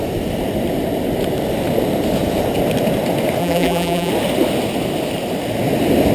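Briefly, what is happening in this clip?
Small waves breaking and washing up a sandy beach.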